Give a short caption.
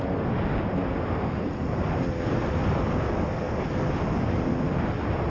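Beta RR 300 two-stroke enduro motorcycle engine under way.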